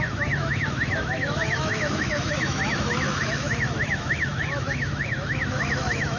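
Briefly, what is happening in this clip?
A siren warbling rapidly and without a break.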